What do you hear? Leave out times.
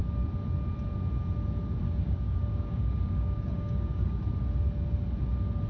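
Steady cabin noise inside an Embraer E-Jet airliner on approach with its flaps extended: a dense low rumble of engines and airflow, with a steady whine from the engines.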